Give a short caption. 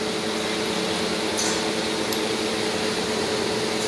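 Steady machine hum with a few sharp metal clinks as the steel shafts and spur gears in an open gear housing are turned and fitted by hand.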